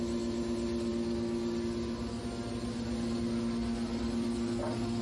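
Hydraulic power unit of a car scrap baler running: electric motor and hydraulic pumps giving a steady, loud hum with a low rumble. Two brief noises break through near the end, the second louder.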